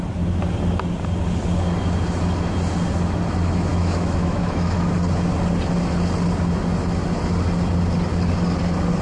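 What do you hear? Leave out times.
Engines of the high-speed catamaran ferry Flying Cat 3 running under way, a steady low drone with a deep hum.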